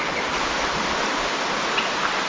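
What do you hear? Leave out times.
Shallow river rushing steadily over a riffle, with a few faint high chirps.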